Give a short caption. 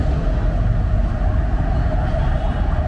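Busy city street noise: steady road traffic with engines running and a constant low rumble.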